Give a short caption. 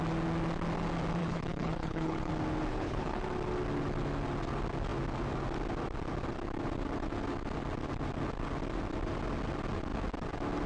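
Honda S2000's four-cylinder engine heard from inside the cabin, running hard at speed, its pitch stepping up and down with throttle and gear changes, over a steady hiss of wind and road noise.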